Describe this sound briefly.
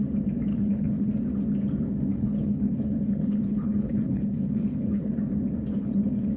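Steady running and dripping water in a stacked recirculating fish-tank system, over a constant low hum from its pump.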